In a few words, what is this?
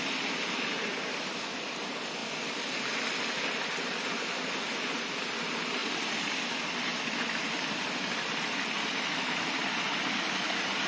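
stream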